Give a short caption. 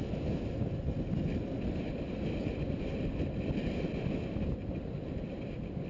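Steady low wind rumble on a camera mounted on a moving motorcycle, mixed with the bike's running and road noise.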